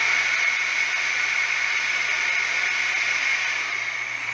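Cordless power saw running steadily as it cuts through a deer's neck bones. Near the end its pitch falls and the sound eases off as the motor slows.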